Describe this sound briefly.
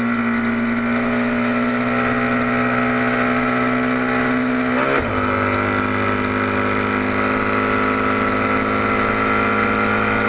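Onboard sound of a vintage heavyweight production motorcycle's engine racing at steady high revs.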